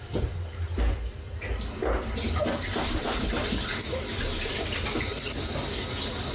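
Eggs knocked against the edge of a metal spoon and cracked into a mixing bowl: two sharp knocks about a second apart with lighter ticks around them, followed by a steady hiss.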